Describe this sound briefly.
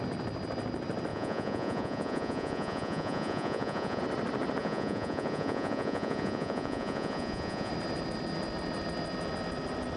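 Helicopter engine and rotor noise heard from inside the cabin as it lifts off and climbs: a loud, steady drone with several high whining tones over it.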